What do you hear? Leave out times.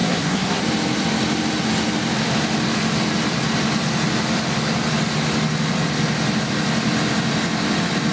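Light aircraft's engine and propeller droning steadily in cruise flight at about 2,400–2,600 rpm, heard inside the cockpit with a constant rush of air noise.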